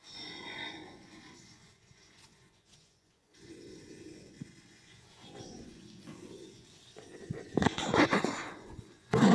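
Handling noise from the phone doing the filming as it is moved about: faint rubbing and rustling, then louder knocks and scraping in the last few seconds, the loudest a sharp bump shortly before the end.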